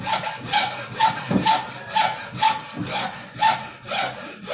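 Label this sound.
hand saw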